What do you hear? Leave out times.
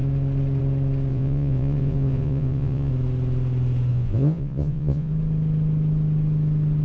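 Infiniti G37's 3.7-litre V6 with an aftermarket exhaust, heard from the cabin while driving.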